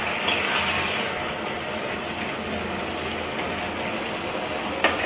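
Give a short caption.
Ridge gourd pieces sizzling in a metal kadai as a spatula stirs them, with a steady sizzle underneath.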